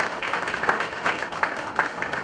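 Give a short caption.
Audience applauding.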